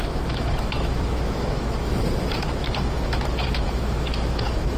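Typing on a computer keyboard: a run of irregular keystroke clicks as code is entered.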